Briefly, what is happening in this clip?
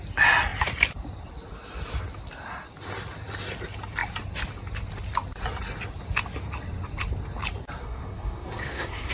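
Close-up eating sounds: chewing and biting of grilled food, with frequent small wet clicks and a few louder short bursts.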